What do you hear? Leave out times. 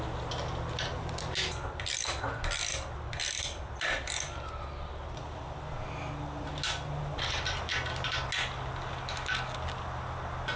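Metal-on-metal clicking and rattling as an aluminium handlebar riser clamp and its steel bolts are handled and fitted to a pocket-bike fork's top clamp.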